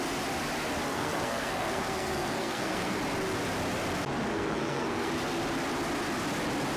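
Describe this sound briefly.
A pack of dirt-track race cars' V8 engines running hard around the oval, their overlapping notes rising and falling as the cars go through the turns and pass. Very loud, at the top of the microphone's range.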